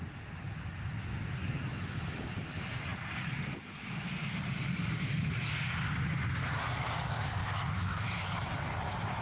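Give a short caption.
Boeing Business Jet (737-700) jet engines running loudly on the runway.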